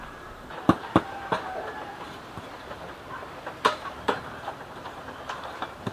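Sharp knocks of a tool striking bamboo, in irregular clusters: two close together about half a second in, and two more around three and a half seconds in.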